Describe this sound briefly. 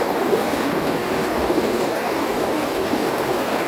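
Shallow mountain river rushing over stones, a steady rush of water with a few brief louder splashes.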